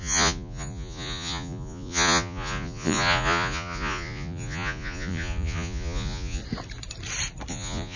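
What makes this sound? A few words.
dog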